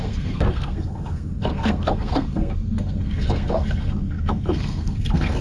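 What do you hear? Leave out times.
Water lapping and slapping against a small boat's hull over a steady low rumble, with scattered small knocks.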